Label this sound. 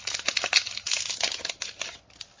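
foil wrapper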